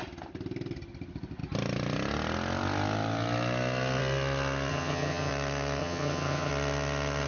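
Kawasaki KLX110 pit bike's small single-cylinder four-stroke engine revving while the rear tyre spins on a wooden trailer deck in a smoky burnout. About one and a half seconds in, the engine's pitch climbs over a few seconds, then holds at a high, steady pitch.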